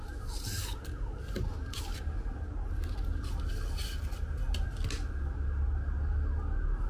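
Clear plastic blister sheath crinkling and clicking as a Japanese ryoba saw is slid out of it and handled, a handful of short rustles and scrapes with one sharper click about four and a half seconds in.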